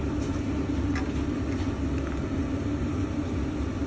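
Steady, unbroken drone of running machinery with a strong low hum, with a few faint handling clicks about a second in.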